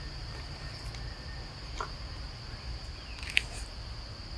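Insects droning steadily at a high pitch in the forest, with a few short sharp clicks, the loudest about three and a half seconds in.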